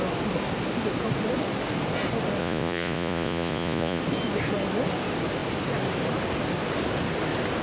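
A large herd of wildebeest crossing a river: steady splashing of water as the animals plunge in and swim, with many short, overlapping grunting calls from the herd.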